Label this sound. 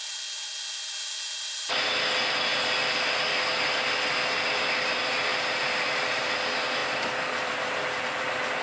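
metal lathe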